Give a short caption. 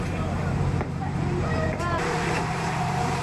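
Passenger train cars rolling slowly past close by.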